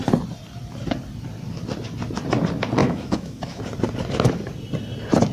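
Irregular taps, knocks and light clicks from hands handling a phone's cardboard retail box. The loudest knocks come about two and a half seconds in and again near the end.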